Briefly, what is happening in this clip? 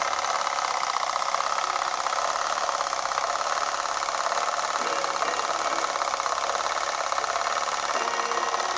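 Small model steam engine for a paddle boat running steadily on compressed air, a continuous rapid hissing exhaust beat with mechanical clatter.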